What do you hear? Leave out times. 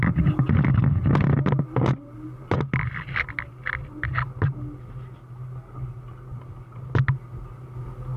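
Caterpillar D5 dozer's diesel engine running steadily, heard from inside the cab, while its steel tracks clank and scrape over the trailer deck.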